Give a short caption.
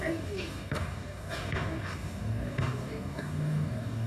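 A basketball dribbled on an asphalt street.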